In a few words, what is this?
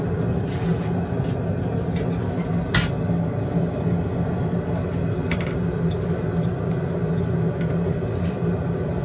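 hammer and anvil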